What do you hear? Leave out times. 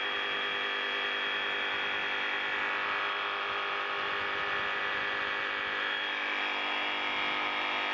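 FLEX FX2271 24-volt cordless reciprocating saw running steadily with no blade fitted.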